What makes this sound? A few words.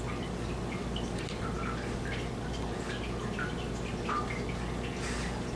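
scalpel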